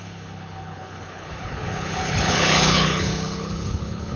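Motorcycle riding past: its engine note and rushing noise build to a peak about two and a half seconds in, then fade as it rides away.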